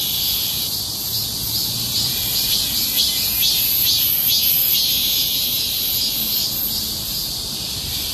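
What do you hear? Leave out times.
Cicadas singing in a steady, high-pitched chorus.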